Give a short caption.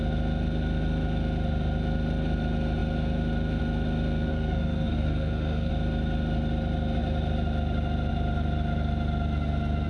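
Massey Ferguson 1020 compact tractor's three-cylinder diesel engine running steadily at working speed while driving a front-mounted snowblower, heard from inside the cab.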